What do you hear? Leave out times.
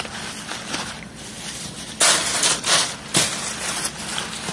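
Short rustling crunches of movement on dry straw and leaves.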